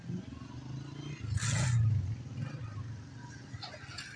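A small motorcycle engine running close by at low speed, with a loud swell of engine and rushing noise about one and a half seconds in.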